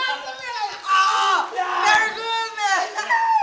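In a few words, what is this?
splash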